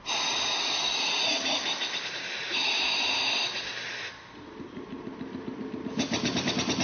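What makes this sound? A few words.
air engine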